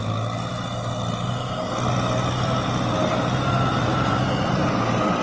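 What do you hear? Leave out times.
Kubota tractor's diesel engine running steadily under load while its rear rotary tiller churns dry soil, growing louder as the tractor draws near.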